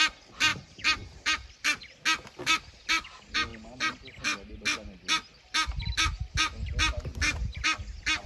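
Wild duck calling over and over in a steady run of short, sharp calls, about two to three a second. A low rumble joins in from about five and a half seconds in and lasts about three seconds.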